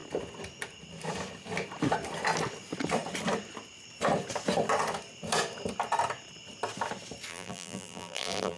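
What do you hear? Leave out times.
Fuel pump and sending unit being worked and pulled out of a car's fuel tank by hand: irregular plastic and metal clicks, knocks and scrapes.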